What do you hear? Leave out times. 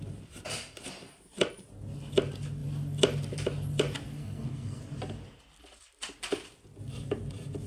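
Screwdriver driving screws through a subwoofer driver's metal frame into a wooden speaker cabinet: scattered metallic clicks and scrapes over a steady low hum.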